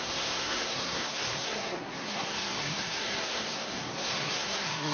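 A pattern-drawing water-curtain fountain: sheets of water released from the top bar fall and splash into the basin below as a steady rushing hiss that thins briefly twice, about two and four seconds in.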